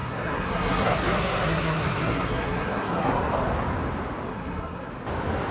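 A car driving past on a road: engine hum and tyre noise swelling over a couple of seconds and easing off, over general traffic noise, with the noise changing abruptly near the end.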